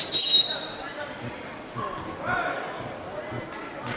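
A basketball being dribbled on a hardwood court, a dull bounce roughly every half second to second, over the murmur of an indoor arena crowd. A short, loud, high-pitched squeak sounds near the start.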